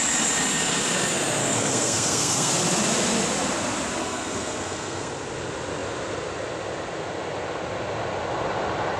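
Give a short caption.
Four-engine Airbus A340 jet airliner on low final approach.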